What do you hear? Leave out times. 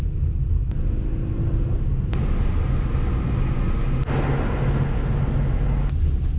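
Low, steady rumble of a car driving, heard from inside the cabin: engine and road noise. The sound changes abruptly a few times as one stretch of driving cuts to the next.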